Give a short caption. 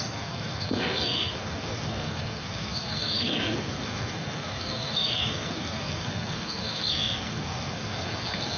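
Steady high-pitched trilling of insects, cricket-like.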